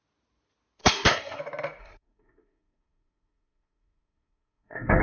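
Dan Wesson .177 CO2 pellet revolver firing once: a sharp crack, a second sharp metallic hit about a fifth of a second later, and a short rattle. Near the end a slowed-down, deeper replay of the shot begins.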